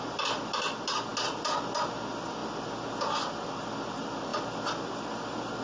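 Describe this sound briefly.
Steady background hum in a small kitchen, with dishes and utensils clinking and knocking at the counter: a few single clicks early on.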